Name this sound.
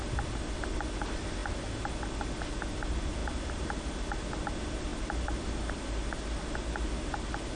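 clicking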